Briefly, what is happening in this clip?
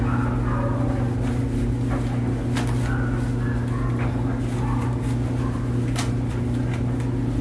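Steady low electrical hum of room equipment, with faint crinkling and light clicks as a sterile surgical glove is worked onto a hand.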